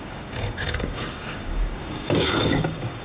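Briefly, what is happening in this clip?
Hand tools and metal parts handled on a tractor's steel floor plate: scattered clinks, scrapes and rubbing, with several sharper metal knocks.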